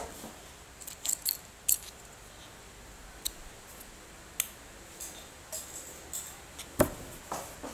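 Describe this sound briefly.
Irregular sharp clicks and crinkles of a small plastic snack wrapper being handled and folded in the fingers.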